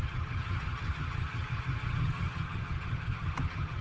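Steady low hum with a faint hiss of room tone, and a faint click about three and a half seconds in.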